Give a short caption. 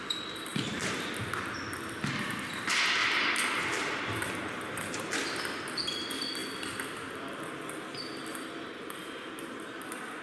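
Table tennis balls in play on several tables at once: irregular sharp clicks of the ball off rackets and table tops, with short high pings.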